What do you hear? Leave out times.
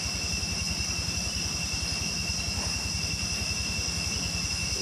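Steady chorus of night insects, a continuous high-pitched trill at two pitches, over a low steady hum.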